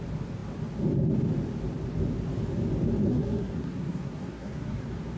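Rolling thunder rumbling deep and long, swelling to a louder peak about a second in, then slowly dying away, with rain falling underneath.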